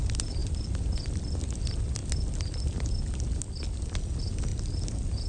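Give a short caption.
Nature-sound ambience: crickets chirping in a rapid, even pulse, with scattered taps and clicks over a low steady rumble.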